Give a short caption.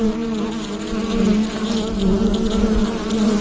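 A honeybee hive buzzing: a dense, steady drone of many bees' wingbeats, with overlapping hums that waver slightly in pitch.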